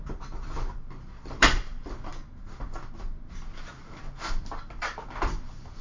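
Handling noise: a scatter of light clicks and knocks, with one sharper knock about one and a half seconds in and two more near the end.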